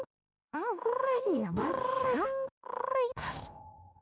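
A person's voice imitating a ringing alarm clock with held, steady tones in several bursts, while a lower voice groans, sliding down and back up in pitch. A sharp hit comes about three and a half seconds in as the clock is slapped, and the ringing fades out.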